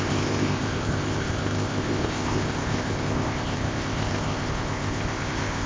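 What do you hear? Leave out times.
Homemade leaf blower driven by a Briggs & Stratton 5 hp single-cylinder engine, running steadily at a constant speed under the load of the blower fan.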